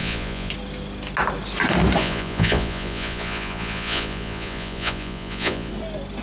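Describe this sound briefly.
Handling noises at a workbench: a rag rubbing on small metal motorcycle parts, and a few knocks and clicks as a pick, a footpeg and an aluminium footrest bracket are put down and picked up.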